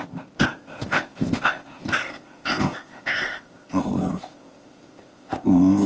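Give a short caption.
A 13-year-old wire-haired fox terrier "talking".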